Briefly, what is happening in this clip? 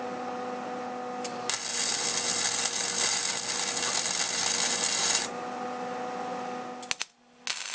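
Arc welding steel mower-deck mounts.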